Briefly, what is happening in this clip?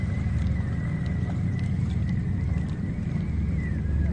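Steady low rumble of wind buffeting the microphone on the seashore at night.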